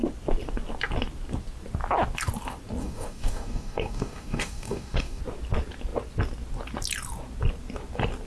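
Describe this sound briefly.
Close-miked chewing of a nut-filled financier: the nut pieces crackle and crunch between the teeth in quick irregular bites, with soft wet mouth sounds in between.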